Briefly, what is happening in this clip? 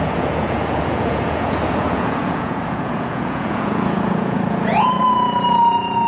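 Street traffic noise.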